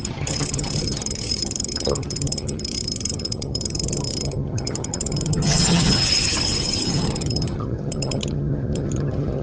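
Small 1000-size spinning reel working under load as a hooked fish is played: a steady mechanical whirr with ratchety clicking from the reel's gears. A louder low bump comes about five and a half seconds in.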